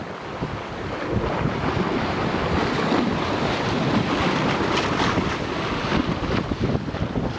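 Wind buffeting the microphone over the steady rush and splash of seawater along a sailboat's bow as it sails through ocean swell.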